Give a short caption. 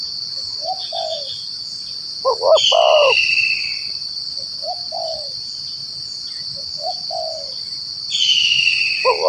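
Spotted doves cooing.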